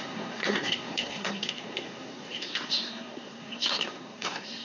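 Light clicks and taps of the plastic plugs and cable of an HDMI streaming dongle being handled and fitted together, about seven irregular knocks.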